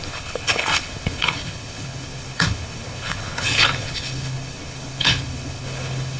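Tarot cards being drawn off the deck and laid on the table: soft sliding and shuffling of the card stock, with two sharp card clicks about two and a half seconds apart as cards are snapped down.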